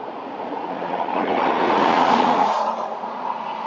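Holden Caprice V sedan with an L77 V8 driving past at speed: the engine hum and tyre and wind noise swell to a peak about two seconds in, then fade as it moves away.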